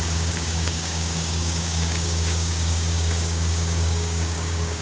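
Steady low mechanical hum, unchanging throughout, with a few faint scattered ticks.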